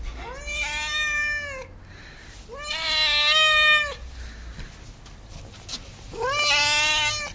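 A hungry stray cat meowing for attention: three long, drawn-out meows about two to three seconds apart.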